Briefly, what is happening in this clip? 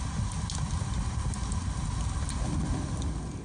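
Log fire burning in a fireplace, crackling with scattered sharp pops over a low, steady rumble of the flames.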